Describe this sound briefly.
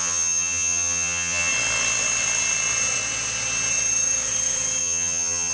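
Radio-controlled helicopter spooling up.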